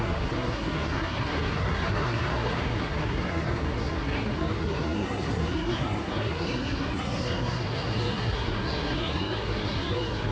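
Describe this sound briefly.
A steady low rumble with a constant hum.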